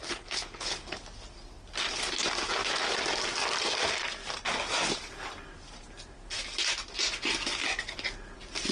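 Plastic postal mailer bag crinkling and rustling as it is cut open with scissors and handled, then scissors snipping into a cardboard book wrapper in short clicks near the end.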